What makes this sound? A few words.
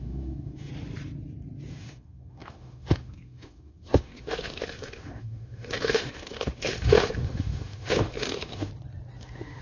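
vehicle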